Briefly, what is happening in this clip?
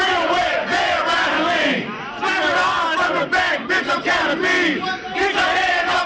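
A large crowd of many voices shouting at once, loud throughout.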